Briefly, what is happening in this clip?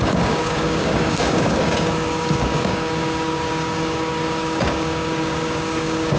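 Ez-Pack Apollo rear-loader garbage truck idling with a steady hum while items are loaded at the rear: sharp clanks and bangs as cardboard goes into the hopper and the hydraulic cart tipper lifts and dumps a wheeled trash cart.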